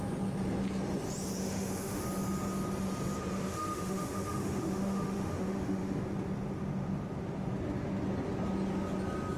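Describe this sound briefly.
Comeng electric suburban train running past along the platform: a steady electrical hum under wheel and rail noise.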